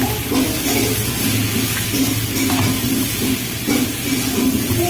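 A spoon knocking against a stainless-steel bowl of dumplings in soup a few times, over a steady low hum and hiss.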